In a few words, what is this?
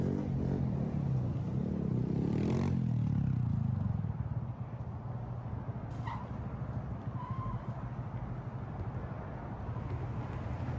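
motorcycle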